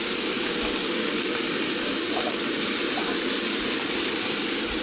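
Smash burger patties sizzling steadily in a very hot pan on a Coleman Hyperflame gas camp stove.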